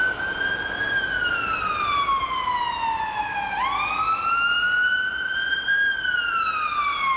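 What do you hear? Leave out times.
UK fire engine siren on wail.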